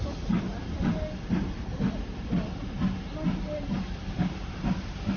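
Steam locomotive working toward the station, its exhaust beating evenly about twice a second over a steady hiss of steam.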